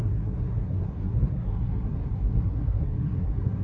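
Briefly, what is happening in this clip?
Steady low rumble of a car's road and engine noise at motorway speed, heard from inside the cabin.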